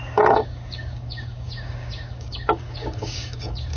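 Birds chirping repeatedly, short downward-sliding calls a couple of times a second, over a steady low hum. A short loud sound comes about half a second in, and a single sharp click a little past the middle.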